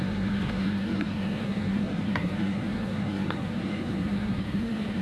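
An engine idling steadily, a constant low hum, with a few faint light ticks over it.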